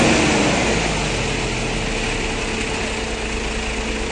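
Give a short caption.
Concrete mixer truck's diesel engine running at raised revs to turn the drum while concrete is discharged down the chute.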